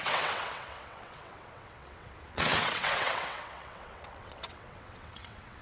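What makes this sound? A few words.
gunshot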